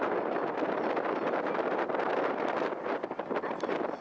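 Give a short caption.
Steady wind rushing over the microphone on the open deck of a moving harbour cruise boat, mixed with the boat's running and water noise.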